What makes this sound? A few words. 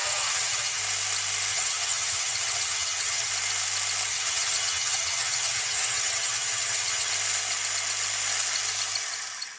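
metal lathe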